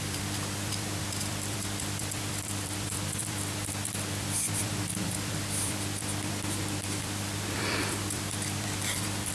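Small paper-snip scissors cutting out a stamped paper image: a run of faint, quick snipping clicks.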